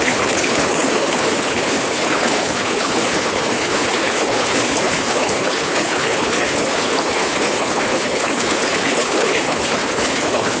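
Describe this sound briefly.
Fast-flowing river running over rocks: a steady, even rush of water.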